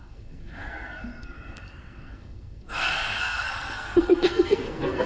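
A man's loud, breathy gasps and strained exhales, two long ones, the second broken about three and a half seconds in by a quick run of about six short throaty pulses.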